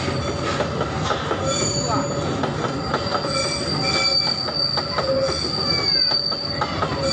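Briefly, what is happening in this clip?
Steel wheels of empty coal hopper wagons squealing against the rails as a long freight train rounds a sharp curve: several shrill, ringing tones come and go over the steady rolling rumble of the wheels.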